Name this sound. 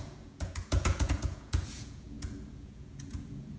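desk handling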